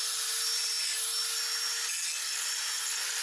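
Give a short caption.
Electric angle grinder with a metal-grinding wheel (A24R grade) running steadily with a constant high whine, grinding down the sharp corners of a steel tractor drawbar part.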